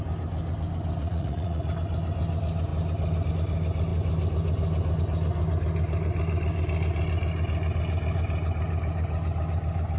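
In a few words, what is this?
truck engine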